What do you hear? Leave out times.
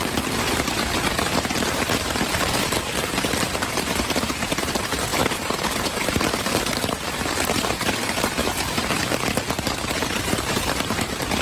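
Heavy rain drumming on a taut Araer 9.3 x 9.3 tarp just overhead: a dense, rapid, steady patter of drops hitting the fabric.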